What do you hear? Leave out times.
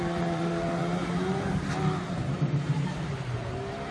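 Outboard motor on an inflatable boat running hard at high speed.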